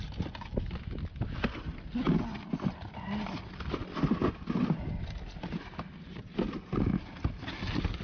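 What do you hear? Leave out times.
Rummaging in a dumpster: boxed snack packages are picked up and shifted among the trash bags, making an irregular series of knocks, thumps and clatter.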